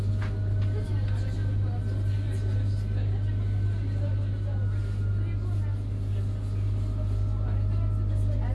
Train station, Leszczyny, Poland - (57) Arriving to Leszczyny by train
Arriving to Leszczyny by train.
binaural recording with Soundman OKM + Sony D100
sound posted by Katarzyna Trzeciak